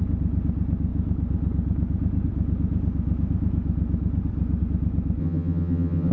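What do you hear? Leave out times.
Triumph Scrambler 1200 XC's 1200 cc parallel-twin engine easing off from road speed, its pitch falling.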